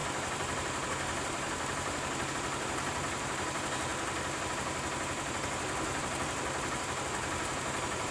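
Bus engine idling steadily at an even speed.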